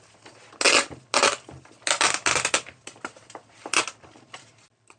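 Old upholstery fabric being ripped and pulled off its staples on a plywood chair seat: a few short tearing rasps, the longest a cluster of quick rips in the middle.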